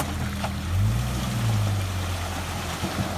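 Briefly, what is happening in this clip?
1996 Jeep Grand Cherokee ZJ engine revving up and down in repeated pushes as the tires churn through mud and water.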